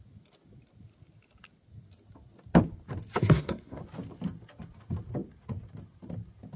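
Close handling noise from hands working fishing tackle and a bait bucket: a sharp knock about two and a half seconds in, then a busy run of rustles, scrapes and clicks.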